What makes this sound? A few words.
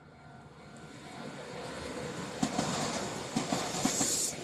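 level crossing bell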